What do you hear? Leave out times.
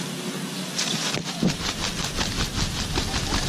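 A rooster's beak pecking rice grains off bare concrete: a few scattered taps.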